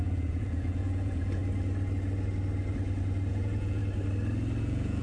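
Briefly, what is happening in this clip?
Can-Am Outlander ATV engine running steadily at low trail speed.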